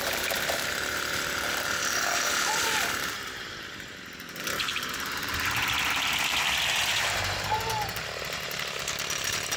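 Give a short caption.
Petrol string trimmer running and cutting grass, its engine note rising and falling with the throttle.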